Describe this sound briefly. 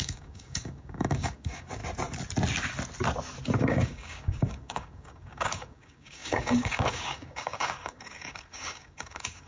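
Paper handling: wax paper crinkling and paper pieces rustling as stickers are peeled off.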